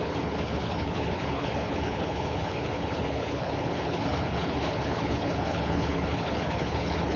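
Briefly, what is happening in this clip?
Stainless-steel intestine cutting and washing machine running steadily: a constant motor hum with water spraying and splashing through the machine.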